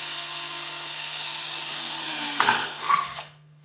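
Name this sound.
drill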